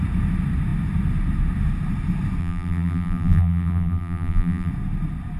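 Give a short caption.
Airflow rushing over the microphone of a camera mounted on an Icaro RX2 rigid-wing hang glider, steady through the glide and fading as the glider slows for landing.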